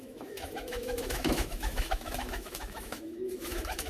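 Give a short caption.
Teddy pigeon cocks cooing over and over, their low calls repeating through the whole stretch.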